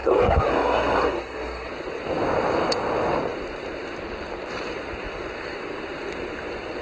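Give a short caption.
Wood campfire in a folding steel fire stand burning down to embers, with a few sharp pops and a rushing noise that swells and fades several times.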